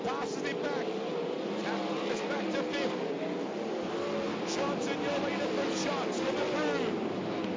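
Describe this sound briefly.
A pack of winged sprint cars racing on a dirt oval, several methanol-burning 410-cubic-inch V8s at full throttle, their pitch rising and falling as they pass.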